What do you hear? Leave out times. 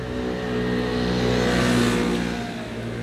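A motor vehicle passing by.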